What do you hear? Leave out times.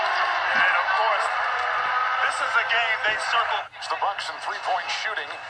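Basketball TV broadcast audio: commentators talking over steady arena crowd noise.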